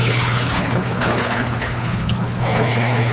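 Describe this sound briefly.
Motorised sectional garage door opening: the opener's motor gives a steady hum while the door rattles up its tracks.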